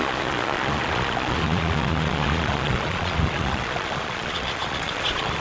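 Swollen, muddy floodwater rushing steadily, with wind buffeting the microphone in gusts that are strongest about one and a half seconds in.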